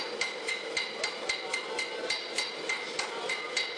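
Blacksmith's hammer striking steel on an anvil in a steady rhythm of about four blows a second, each blow ringing with a bright metallic ring. The blows pause briefly near the end, and a steady rushing noise runs underneath.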